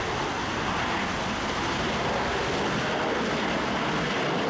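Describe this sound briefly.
Chengdu J-10 jet fighters' engines at high power during a formation takeoff.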